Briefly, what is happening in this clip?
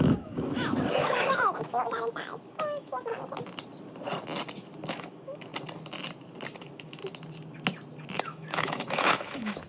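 Plastic wrapping on a giant plastic toy egg crinkling in quick, irregular crackles as hands work it off the egg.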